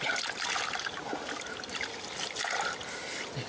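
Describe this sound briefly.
Hands groping through shallow muddy water and soft mud, making irregular small splashes, sloshes and squelches.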